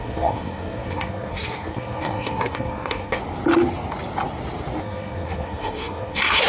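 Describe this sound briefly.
Broom sweeping pavement.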